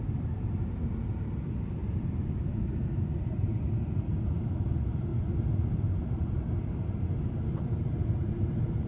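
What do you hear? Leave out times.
Steady low rumble inside the cabin of a Boeing 777-300ER on approach: its GE90 engines and the airflow over the fuselage, with a faint steady hum on top.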